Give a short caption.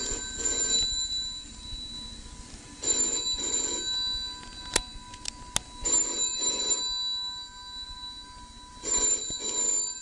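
Telephone ringing in a double-ring pattern.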